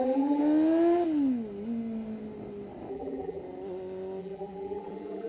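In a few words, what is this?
motorcycle engine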